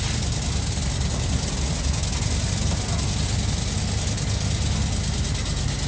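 Steady outdoor background noise: a low, uneven rumble with a hiss over it.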